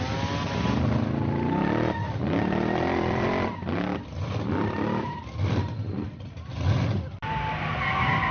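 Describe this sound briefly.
Modified street cars revving their engines hard one after another as they cruise past, led by a supercharged Mercedes sedan.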